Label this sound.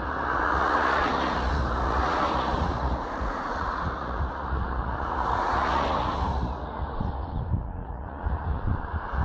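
wind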